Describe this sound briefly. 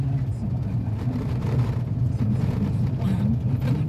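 Steady engine and road noise of a moving vehicle heard from inside the cabin.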